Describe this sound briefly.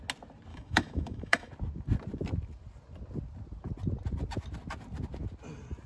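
Hard plastic knocks, clicks and rubbing as the ribbed plastic air-intake duct of a Mini Cooper Clubman (R55) is worked back onto the engine by hand.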